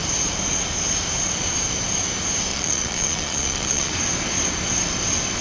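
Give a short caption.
Crickets chirping in a steady high trill, with a faint low hiss underneath.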